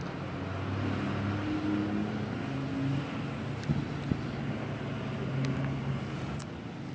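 Motor vehicle traffic: a car engine's low hum, its pitch stepping up and down several times over a steady road-noise haze.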